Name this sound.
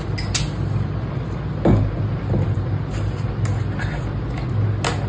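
clicks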